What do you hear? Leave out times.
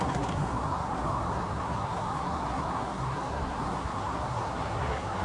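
Steady low outdoor background rumble.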